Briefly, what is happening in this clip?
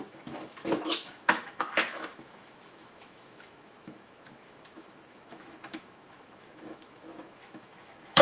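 Irregular clicks, taps and knocks of a Samsung NP305E7A laptop's plastic case and small tools being handled during disassembly.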